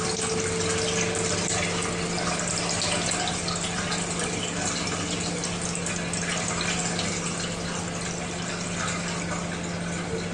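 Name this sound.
water tap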